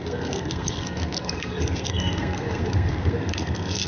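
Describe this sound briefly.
A dog on gravel making faint, scattered crunches and clicks.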